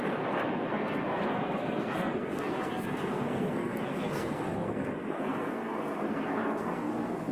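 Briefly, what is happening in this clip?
Two Yakovlev Yak-130 jet trainers flying a display pass.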